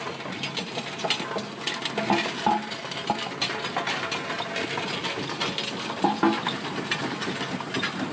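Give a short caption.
Steam traction engine at work pushing a road roller: steady mechanical running with rapid knocking and clanking.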